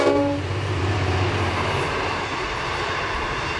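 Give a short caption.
V/Line N class diesel locomotive, with its EMD two-stroke engine, working hard up a 1 in 50 grade at the head of a passenger train.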